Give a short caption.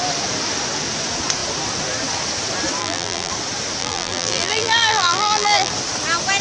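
Sea surf washing onto a sandy beach: a steady rushing.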